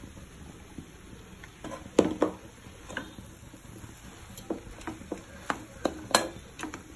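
A slotted metal spatula stirs grated sweet potato and jaggery in a nonstick kadai, with irregular clacks and scrapes against the pan. The loudest knocks come about two seconds in and again about six seconds in.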